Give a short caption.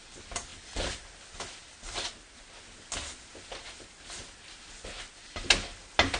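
Dough scraper cutting through crumbly scone dough and scraping against a stainless steel bowl: a dozen or so short scrapes and taps at uneven intervals.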